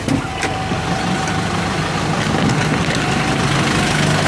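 A road vehicle's engine idling in street traffic, a steady low hum that grows louder near the end, with two or three sharp knocks in the first second.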